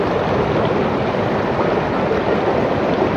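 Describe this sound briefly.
Shallow rocky river rushing and splashing over and between boulders in small rapids: a steady, even rush of water.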